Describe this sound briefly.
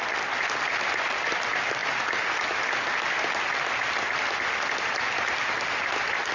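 Large crowd applauding steadily, a dense, unbroken patter of many hands clapping.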